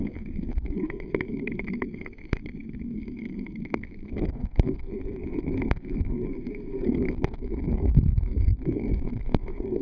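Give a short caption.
Muffled, uneven rushing and sloshing of water heard through an underwater camera, as the swimmer moves through the sea, with a few faint clicks.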